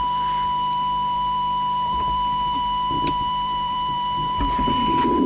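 Steady, unwavering test tone from a small audio oscillator held at one high pitch. It modulates the CB transmitter while the FM deviation is being set.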